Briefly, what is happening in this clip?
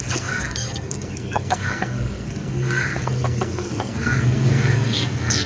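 White chickens clucking in short repeated calls as they feed on food scattered on a concrete floor.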